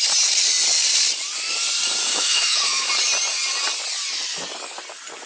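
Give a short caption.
Corded angle grinder grinding against the steel of an anvil, a loud hissing grind.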